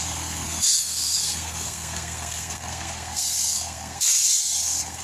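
Loaded truck's diesel engine running steadily at low speed as it pulls away, with several short hisses of air from its brakes.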